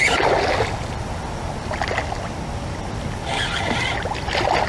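Hooked largemouth bass splashing at the pond's surface as it is reeled in near the bank: short bursts of splashing at the start, again about three seconds in, and near the end.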